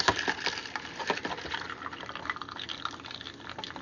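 Cherry cola mix trickling from the spout of a 1993 Mattel McDonald's Happy Meal Magic drink fountain toy into a small cup. It is faint, with fizzing and many small irregular drip ticks.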